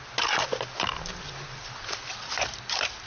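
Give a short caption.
A shovel scraping and digging into loose soil and tipping it into a plastic bucket, wetting and mixing it into mud, in many short scrapes and knocks.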